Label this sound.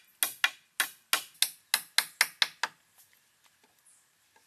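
tool strikes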